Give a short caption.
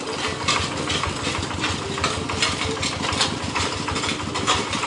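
Kubota RT120 walk-behind tractor's single-cylinder diesel engine running steadily, with a rapid, even beat of firing strokes.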